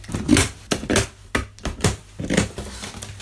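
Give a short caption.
Cardboard shipping box being handled and opened: a string of irregular knocks, thumps and short scrapes on the cardboard as packing tape is slit.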